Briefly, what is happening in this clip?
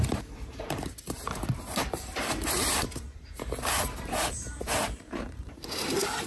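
Books being handled on a shelf: covers scraping and rustling as they are slid and pulled out, with a few light knocks.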